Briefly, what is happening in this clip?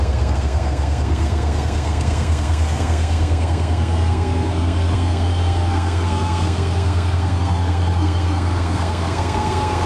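Diesel-electric freight locomotives (an SD40, a GT26 and a U20) running steadily as the train passes, a deep, even engine drone with rail noise over it. The SD40 is doing the pulling while the GT26 idles in neutral.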